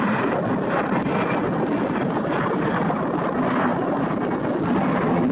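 Steady roar of jet airliner engine noise mixed with wind buffeting the microphone.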